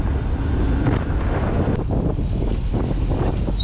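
Wind buffeting the microphone in a steady low rumble, with indistinct voices behind it and a few short, thin high tones in the second half.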